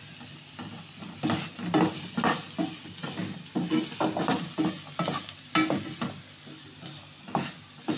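Wooden spatula stirring and scraping peas and carrots around a non-stick frying pan in quick, irregular strokes, over a light sizzle of the vegetables sautéing in oil.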